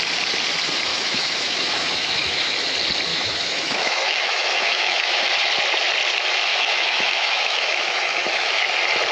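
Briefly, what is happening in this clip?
Sausage slices and cheese frying in a cast-iron skillet on a camp stove.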